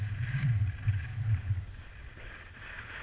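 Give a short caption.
Wind rushing over a GoPro's microphone while skiing downhill, with the hiss of skis sliding on packed snow.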